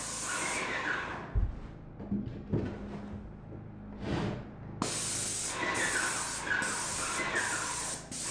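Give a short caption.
Paint spray gun spraying wall paint onto drywall, a loud hiss coming in short bursts as the trigger is pulled and released.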